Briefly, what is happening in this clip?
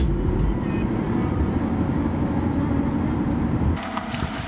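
Steady low rumble of road and engine noise inside a moving car.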